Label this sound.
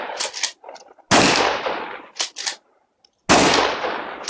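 shotgun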